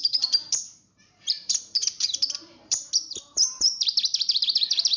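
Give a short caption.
Crimson sunbird (burung konin) singing: rapid strings of high-pitched chirps and twitters in phrases.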